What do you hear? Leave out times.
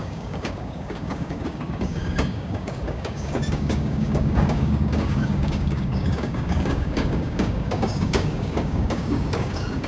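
Freight cars rolling slowly past, their steel wheels clicking and clanking over rail joints with occasional squeals.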